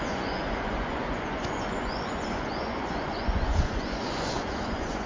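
Forest ambience: a small bird repeating short high chirps over a steady soft hiss, with a brief low rumble about three and a half seconds in.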